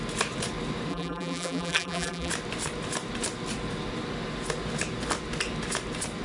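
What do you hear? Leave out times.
Lo Scarabeo Egyptian Tarot cards being shuffled by hand.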